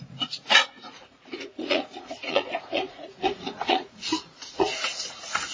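Metal cooking pot and lid handled on a hard floor: scattered knocks, clinks and scrapes, the loudest about half a second in. Near the end water begins pouring from a plastic jug into the pot.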